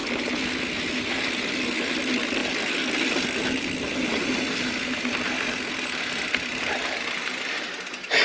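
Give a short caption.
Mountain bike coasting downhill on a dirt trail: a steady buzz from the rear hub, with tyre noise and scattered clicks and rattles over bumps.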